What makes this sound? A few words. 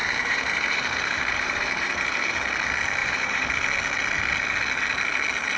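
model airplane motor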